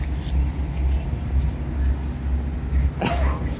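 Outdoor background with a low, steady rumble and no distinct events. A short spoken word comes near the end.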